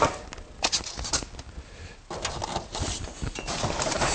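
Cardboard shipping boxes being lifted and stacked on a workbench: a few sharp knocks in the first second and a half, then a steadier scraping and rustling of cardboard.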